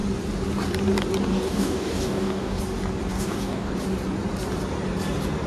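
A steady, low mechanical hum runs throughout, with light footsteps on a tiled floor ticking faintly over it.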